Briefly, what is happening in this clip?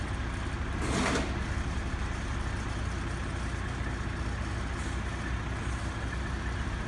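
Heavy diesel truck engines idling with a steady low drone.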